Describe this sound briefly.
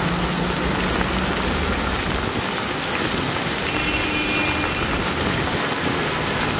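Heavy rain pouring steadily onto a street.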